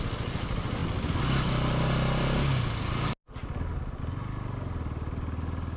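Motorcycle engine running while riding, its note rising for a second or so then settling back. The sound cuts out completely for a moment about halfway through.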